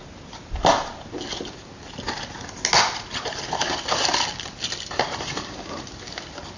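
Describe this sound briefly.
Hands opening a small printed cardboard box: scattered light rustling and tapping of card and paper.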